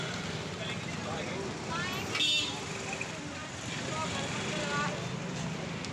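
Busy night-market street ambience: steady traffic noise and a crowd of people chattering, with a short vehicle horn toot about two and a half seconds in.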